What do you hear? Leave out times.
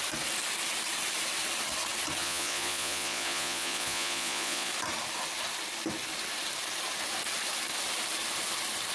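Chicken wings sizzling steadily in oil as they brown in a stainless steel pan, with occasional clicks of metal tongs against the pan as the pieces are turned.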